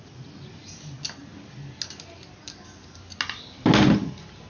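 Small sharp clicks and taps of a screwdriver and metal screws as an airgun's stock is taken off, with a louder knock about four seconds in.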